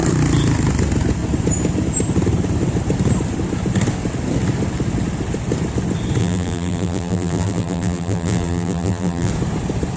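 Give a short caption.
Trial motorcycle engines running at low revs.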